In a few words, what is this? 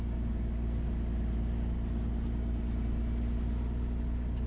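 dump truck engine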